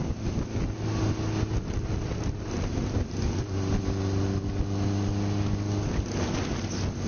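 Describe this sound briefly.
Honda CB900F's air-cooled inline-four engine running while the motorcycle is ridden, with heavy wind buffeting on the microphone.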